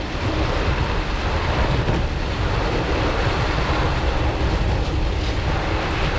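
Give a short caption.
Wind buffeting the microphone of a bicycle-mounted camera while riding, a steady low rumble mixed with street traffic.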